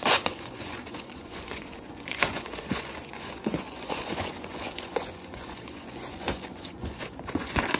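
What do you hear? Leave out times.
Gift wrapping being crinkled and pulled open by hand, in irregular rustling bursts.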